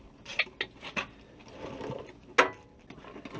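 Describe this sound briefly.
Crescent wrench clinking on the nut of a new four-wheel-drive actuator solenoid as it is tightened into the front differential: a run of sharp metal clicks with softer scraping between them.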